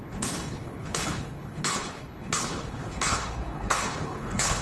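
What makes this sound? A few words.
skipping rope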